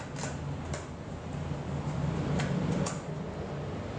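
Sharp metallic clicks and knocks, about half a dozen spread irregularly, as a CO2 gas line's quick-disconnect is handled and pressed onto a post on a stainless homebrew keg's lid. A steady low hum runs underneath.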